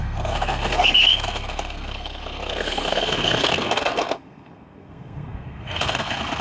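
Thunder Tumbler remote-control stunt car driving on concrete: its small electric motors run while its plastic wheels rattle and clatter over the pavement. A brief, loud, high squeal comes about a second in. The sound cuts out for about a second and a half past the middle, then starts again.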